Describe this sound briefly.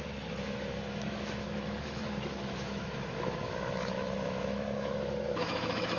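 John Deere 7720 tractor's six-cylinder diesel engine running steadily.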